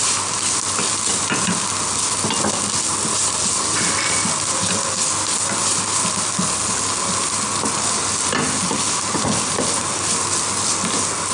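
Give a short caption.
A wooden spoon stirring and scraping flour in a small frying pan as it dry-toasts over a gas flame, with irregular taps and scrapes of the spoon against the pan over a steady hiss.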